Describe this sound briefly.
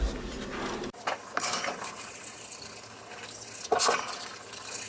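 Bathroom sink sounds around teeth brushing: a tap runs briefly.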